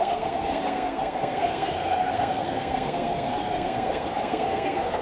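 Wave-pool surf washing through shallow water in a steady, even rush.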